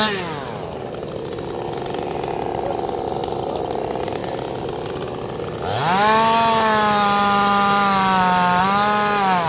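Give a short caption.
Gasoline chainsaw ripping lengthwise along a log, running at high revs under load with brief dips in pitch as the chain bogs in the wood.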